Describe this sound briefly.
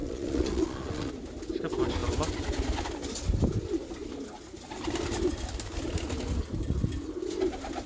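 Domestic pigeons cooing again and again, several birds overlapping, over a low rumble.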